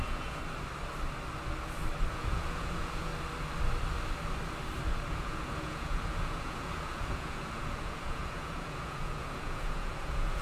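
Steady background noise: a low rumble and hiss of room tone that holds even throughout, with no distinct events.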